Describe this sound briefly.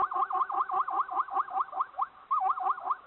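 A young goat bleating.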